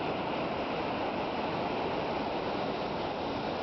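Steady, loud rush of a waterfall and the river rapids below it, an even wash of water noise with no breaks.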